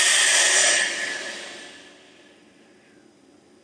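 A woman's long, hissing exhale, the 'sss' lung sound of the Taoist Six Healing Sounds, loud at first and fading out over about two and a half seconds.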